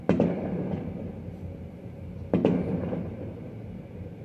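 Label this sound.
fireworks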